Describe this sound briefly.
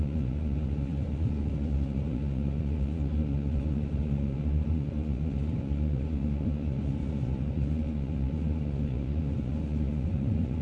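Steady low rumble of an Airbus A380-800's jet engines and rushing air, heard inside the cabin during the climb after takeoff.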